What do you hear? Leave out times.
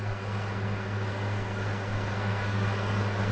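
Steiger Tiger III ST450 four-wheel-drive tractor's Cummins KTA1150 diesel engine running steadily under load while pulling a tandem disc.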